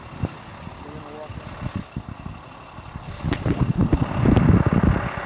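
Outdoor background noise, a steady hiss with a brief faint voice, growing into louder rumbling and clicks about three seconds in, then cutting off abruptly shortly before the end.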